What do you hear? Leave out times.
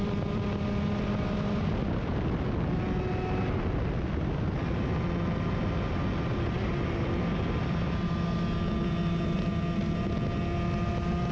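Yamaha KT100 two-stroke single-cylinder kart engine running at racing speed.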